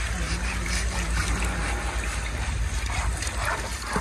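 Water from a garden hose running and trickling over an elephant's hide and a plastic tarp, with a steady low rumble underneath.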